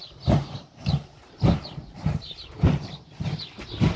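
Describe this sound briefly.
Traditional hand-worked milk churn making buttermilk.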